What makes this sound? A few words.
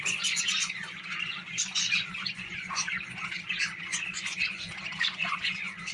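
budgerigar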